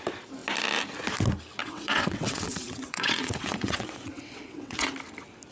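Kinder egg foil wrapper crinkling and rustling as it is handled, in irregular bursts with small clicks and knocks.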